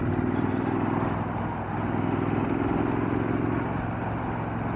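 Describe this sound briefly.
Triumph Scrambler 900's parallel-twin engine running steadily at low revs under way, with wind and road noise.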